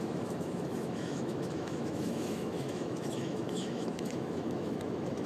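Steady cabin drone inside an Airbus A330 taxiing with its engines at low power, with brief scratchy rustles over it.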